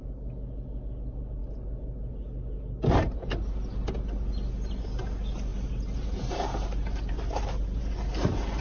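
Car engine idling, a steady low hum heard from inside the cabin, with one sharp thump about two and a half seconds in and a small click near the end.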